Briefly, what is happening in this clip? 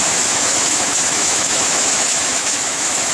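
Heavy rain pouring steadily, splashing into standing water on a flooded lane.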